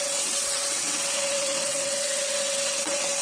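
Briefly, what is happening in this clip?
BlitzWolf BW-AR182 cordless stick vacuum running steadily as it vacuums the floor: an even rushing hiss of air with a single steady whine from the motor.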